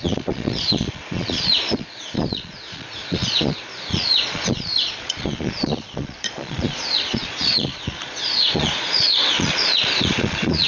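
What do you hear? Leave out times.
Small birds chirping in a quick, continuous series of short falling chirps, with short low thumps and knocks among them.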